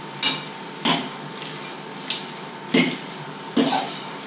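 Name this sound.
cooking pot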